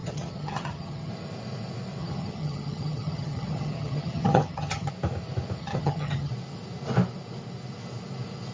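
Cooking oil poured from a bottle into a stainless-steel saucepan, with several knocks and clatters from handling the bottle and pan, the loudest about four and a half seconds in, over a steady low hum.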